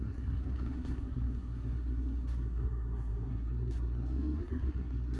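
Kawasaki Ninja 636 sport bike's inline-four engine running at low speed in traffic. The note is steady, then rises with a little throttle about four seconds in, dips briefly, and rises again near the end.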